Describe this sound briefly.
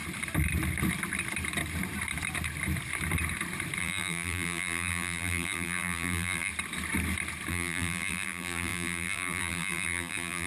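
Water rushing and splashing along the hull of a four-person racing canoe under hard paddling, with the slosh of paddle strokes. Irregular low rumbles of wind buffet the microphone.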